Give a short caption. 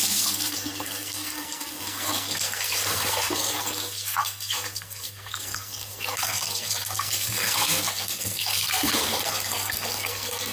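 Hand-washing cloths in a plastic basin in a stainless steel sink: water splashing and dripping as soapy cloths are wrung out.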